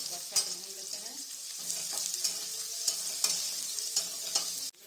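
Chopped onion and garlic sizzling in hot oil in a kadai, stirred with a metal spatula that scrapes and clicks against the pan several times. The sound cuts off abruptly near the end.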